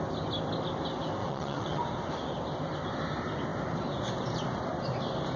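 Small birds chirping, many short quick chirps overlapping, over a steady background hiss.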